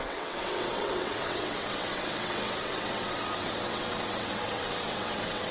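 Band sawmill running steadily as its blade cuts a board off a walnut cant, the blade and sawdust hiss building up about half a second in and then holding over a constant motor hum.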